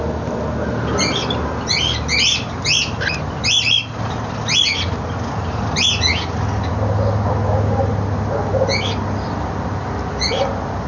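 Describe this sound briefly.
Aviary birds calling: repeated short, high chirps in clusters of two or three, with fainter lower calls underneath.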